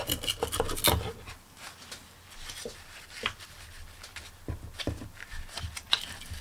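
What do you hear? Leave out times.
Printed support material being broken out of a black ABS 3D-printed part by gloved hands.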